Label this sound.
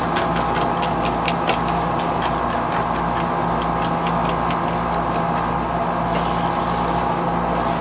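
hand handling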